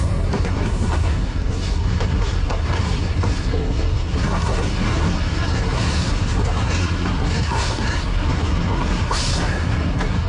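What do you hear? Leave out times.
Passenger train pulling into the station: a diesel locomotive's steady low engine rumble under the coaches' wheels squealing and clattering over the rail joints.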